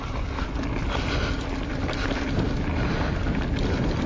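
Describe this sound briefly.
Specialized Levo electric mountain bike rolling along a dirt singletrack: a steady hum from its mid-drive motor over tyre noise and wind buffeting on the camera microphone.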